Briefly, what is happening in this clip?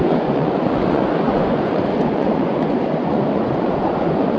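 Steady rush of a trout river's flowing water, with a few brief knocks.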